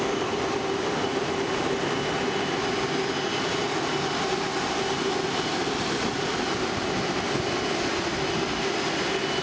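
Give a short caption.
Airbus A330-200's jet engines running at low power close by: a steady whine over a loud rush.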